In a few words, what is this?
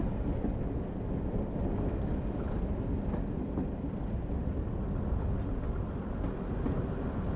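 train horn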